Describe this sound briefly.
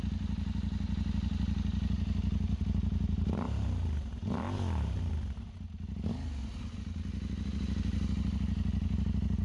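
Husqvarna Norden 901's parallel-twin engine, fitted with an Akrapovic muffler and a cat-delete mid pipe, idling steadily with a deep, raspy exhaust note.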